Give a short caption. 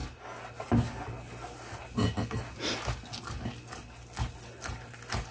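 Small spoon stirring stiff butter-and-powdered-sugar frosting by hand in a mixing bowl: soft, irregular knocks and scrapes against the bowl.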